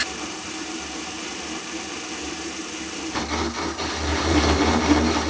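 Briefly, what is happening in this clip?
Milling machine drilling a metal block held in a vise: the spindle motor runs, with the grinding of the drill cutting, which changes and grows louder with a low hum when a larger drill opens out the hole.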